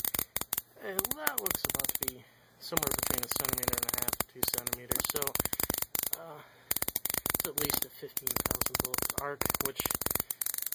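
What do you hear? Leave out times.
High-voltage arcing from a Cockcroft-Walton voltage multiplier driven by a flyback plasma-globe driver: a rapid, irregular crackle of snapping sparks.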